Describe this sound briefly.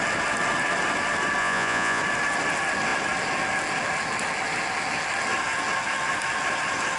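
Steady whirring riding noise of a Raleigh M80 mountain bike rolling along a paved trail, with a couple of steady high tones over it.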